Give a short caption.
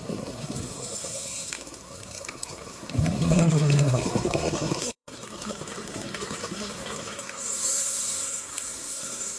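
Scuba diver breathing through a regulator underwater.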